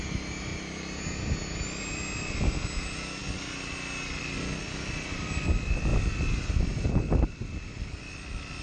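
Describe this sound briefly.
Electric buffer running steadily against a fibreglass boat hull, its motor whine wavering slowly in pitch as the load on the pad changes.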